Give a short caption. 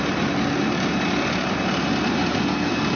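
Diesel engines of heavy road rollers running steadily as they compact a gravel roadbed.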